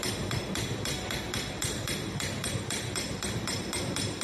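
Rapid, evenly spaced sharp taps, about four a second, like light hammering on a hard surface.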